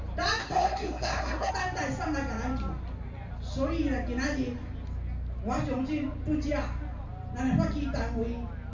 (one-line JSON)
{"title": "Ketagalan Boulevard, Taipei - speech", "date": "2013-05-19 17:56:00", "description": "anti-nuclear protesters, Former Vice President speech, Sony PCM D50 + Soundman OKM II", "latitude": "25.04", "longitude": "121.52", "altitude": "11", "timezone": "Asia/Taipei"}